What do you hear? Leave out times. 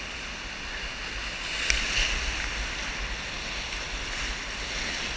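Whitewater rapids at high flow rushing and splashing around a kayak: a steady hiss of churning water.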